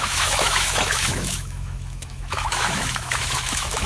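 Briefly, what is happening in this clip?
An Anatolian Shepherd dog walks and dabbles in a wet mud wallow.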